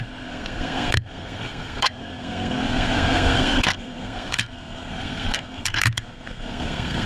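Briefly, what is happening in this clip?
Off-road dirt bike engine revving up and easing off again and again while ridden over a rough trail, with frequent sharp knocks and clatter from the bumps.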